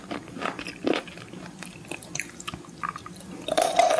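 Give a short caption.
Close-miked chewing of a sauce-dipped bite of raw seafood: rapid crunchy, wet bites and chews.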